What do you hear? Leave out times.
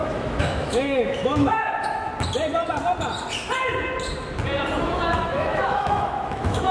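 Basketball bouncing repeatedly on an indoor court during a game, with players' voices calling out across a large hall.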